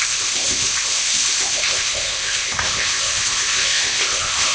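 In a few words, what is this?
frying fish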